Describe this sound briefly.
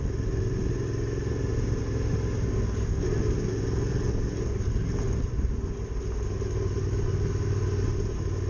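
Adventure motorcycle engine running while the bike rides down a gravel lane.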